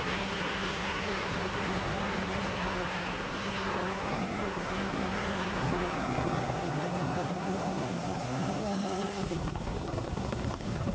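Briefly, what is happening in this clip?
DJI Phantom quadcopter's motors and propellers humming steadily, heard from the camera on the drone, with a steady high whine above the hum.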